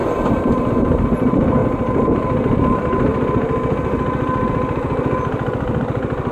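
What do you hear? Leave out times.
Motorcycle engine running while riding through traffic, heard from the rider's seat.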